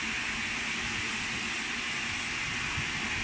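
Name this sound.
locomotive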